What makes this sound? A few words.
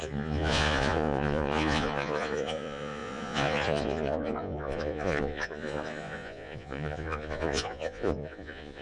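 underwater water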